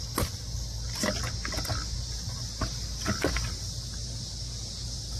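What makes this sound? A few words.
hammering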